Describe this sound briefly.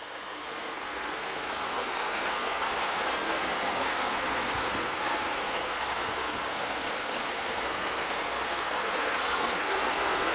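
Steady rush of running water, like a stream or a spa spillover.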